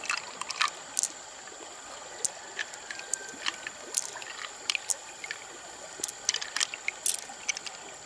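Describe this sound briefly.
Stream water running steadily, with scattered small clicks and taps as pearls and the mussel shell are handled.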